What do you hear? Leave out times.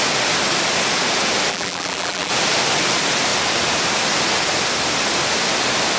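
Heavy rain falling steadily: a loud, even rushing hiss of downpour.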